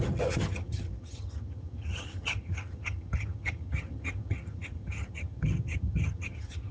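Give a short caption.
Plastic bench scraper working biscuit dough on a wooden board. First comes a cluster of knocks and scrapes.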